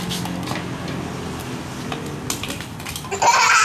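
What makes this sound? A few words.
child laughing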